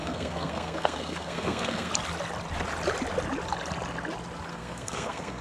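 Creek current flowing steadily, with a few faint ticks scattered through it.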